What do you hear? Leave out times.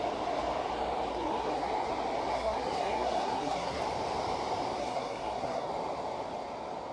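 BART train departing a station.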